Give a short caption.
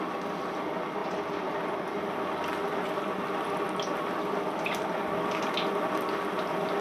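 Pakora batter deep-frying in hot oil in an iron karahi: a steady sizzle with scattered sharp pops, growing slightly louder as more pieces go in, over a steady low hum.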